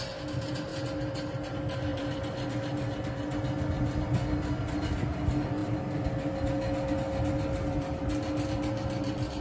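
TGV electric power car running with a steady two-note electrical hum over a low rumble.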